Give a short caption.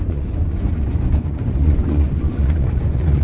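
Steady low rumble of a car in motion, engine and road noise heard from inside the cabin.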